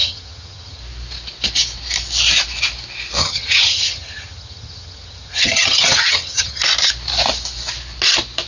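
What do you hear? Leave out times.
Stiff cardstock of an accordion-fold postcard being unfolded and handled: irregular paper rustles and scrapes.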